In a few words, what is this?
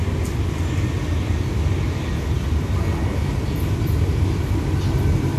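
diesel locomotive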